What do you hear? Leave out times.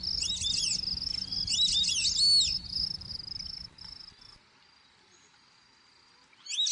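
High-pitched calls of small night animals.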